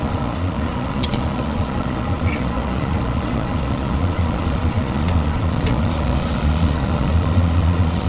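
Steady hum and drone from a plugged-in electric guitar and its amplifier, with a few faint clicks.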